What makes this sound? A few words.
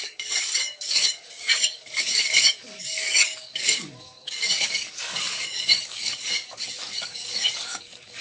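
trowel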